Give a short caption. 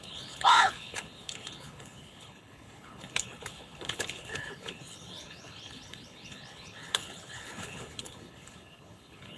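A flock of house crows feeding at a plastic tub.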